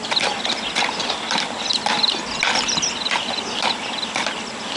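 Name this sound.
hoe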